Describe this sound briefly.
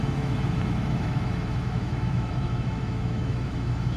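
Heavy crude-palm-oil tanker truck's engine labouring steadily up a steep grade.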